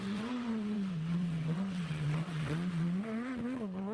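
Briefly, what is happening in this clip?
Rally cars passing one after another on a tarmac stage, each engine revving hard through the gears and backing off for the bends, so the pitch climbs and drops over and over.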